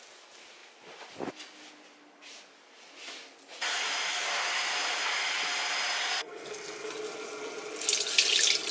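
Bedding rustling in a few soft swishes, then a stick vacuum cleaner running steadily for a couple of seconds and cutting off suddenly. After it a tap runs into a bathroom sink, splashing louder near the end.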